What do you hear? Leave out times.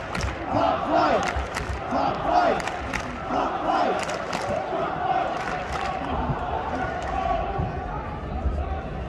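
Arena crowd at a live wrestling match, with individual fans yelling and shouting over the general crowd noise.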